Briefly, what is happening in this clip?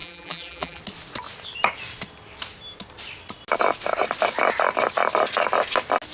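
Ginger and garlic being crushed and ground with a stone muller on a flat grinding stone: a series of separate sharp knocks.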